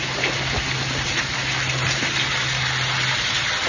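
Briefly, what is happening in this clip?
Rain falling: a faint, steady patter with scattered drops ticking.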